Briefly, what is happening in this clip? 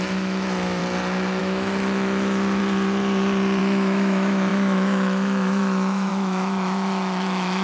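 Turbo-diesel pickup truck pulling a weight sled at full throttle.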